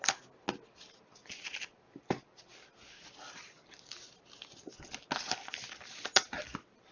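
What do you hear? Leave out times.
Trading cards and their clear plastic sleeves being handled by hand: irregular crinkling and rustling of plastic, with light clicks as the cards slide and tap against each other.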